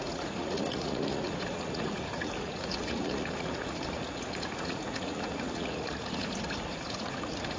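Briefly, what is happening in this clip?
Small forest stream trickling steadily.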